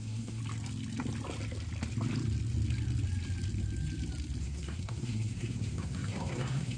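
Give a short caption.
Hot water sloshing and trickling in a large pot as whole chickens are stirred and dunked in it with a wooden stick, scalding them to loosen the feathers for plucking. A few short clicks or knocks are scattered through it.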